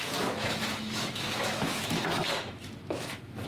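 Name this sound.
object handling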